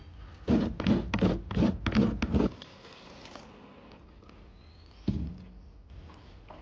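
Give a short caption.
Large knife chopping into a coconut's fibrous husk: a run of sharp strokes.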